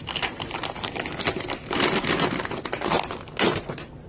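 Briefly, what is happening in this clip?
Thin plastic packaging sleeves crinkling and rustling as watch straps are pulled out of them, in two spells with a quiet lull between.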